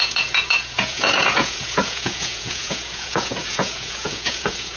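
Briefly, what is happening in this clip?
Diced onions sizzling in a nonstick frying pan.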